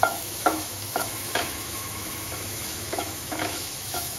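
A spatula stirring and scraping sweet corn and onion around a nonstick frying pan in about seven short, separate strokes, over the sizzle of frying. Refined flour has just gone into the pan, and it is being stirred in quickly so it doesn't form lumps.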